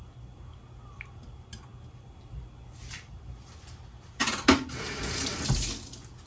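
Water running briefly into a sink from a kitchen tap, starting with a knock about four seconds in and stopping after about a second and a half.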